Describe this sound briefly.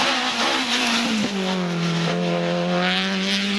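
Peugeot 206 rally car's four-cylinder engine driven hard on a stage, its pitch rising and falling repeatedly as it accelerates, changes gear and lifts for corners.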